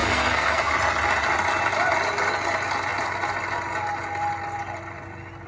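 Background hubbub with indistinct voices, fading out steadily to the end.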